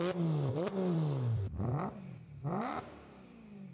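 Porsche 991.1 GT3 RS's naturally aspirated flat-six revving hard, its pitch climbing and falling several times, with quick sharp blips about two and three seconds in, then dying away near the end.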